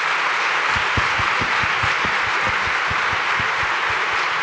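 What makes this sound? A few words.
applause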